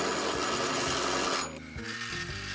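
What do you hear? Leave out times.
Round gouge cutting a spinning hickory blank on a wood lathe, a steady rough shaving noise as the square stock is roughed down to round.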